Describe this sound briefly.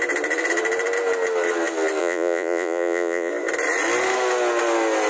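Yamaha RX 100's two-stroke single-cylinder engine running through its silencer with a full new aftermarket baffle insert (muffler jali) fitted.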